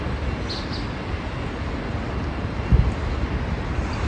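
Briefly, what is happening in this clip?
Road traffic on a wide city road: a steady low rumble of cars running past.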